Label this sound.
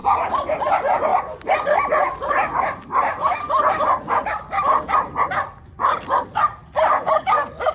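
dog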